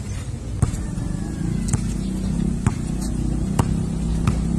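Basketball dribbled on a concrete court, a sharp bounce about once a second. A motor vehicle's engine runs steadily in the background from about one and a half seconds in.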